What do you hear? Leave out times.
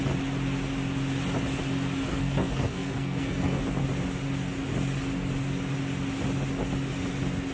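Motorboat running steadily at speed, its engine hum under the rushing of the wake spray and wind buffeting the microphone.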